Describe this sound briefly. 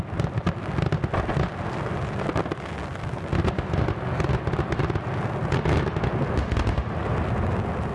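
Daytime aerial fireworks.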